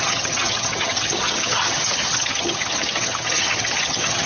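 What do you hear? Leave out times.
Floured karaage pieces deep-frying in a pan of hot oil: a steady, dense sizzle with fine crackling throughout.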